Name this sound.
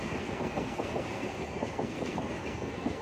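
train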